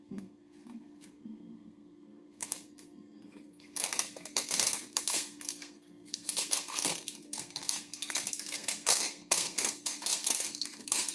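Clear plastic shrink wrap being peeled and pulled off a Pokémon Go Ultra Ball tin, crinkling and crackling in quick irregular runs from about three and a half seconds in, after a few soft clicks of handling. A faint steady low hum sits underneath.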